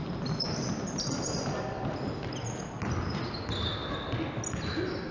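Basketball game sounds on a hardwood gym court: sneakers squeaking in many short high chirps, with a basketball bouncing in a few sharp knocks and voices in the background.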